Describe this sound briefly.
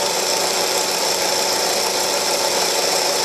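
Film projector running: a steady mechanical whir with a constant hum and hiss, unchanging throughout.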